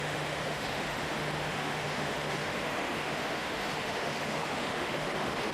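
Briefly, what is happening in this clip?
Steady rush of flowing river water, with a few faint high chirps.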